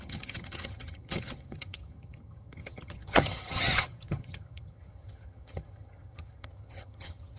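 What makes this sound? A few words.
power drill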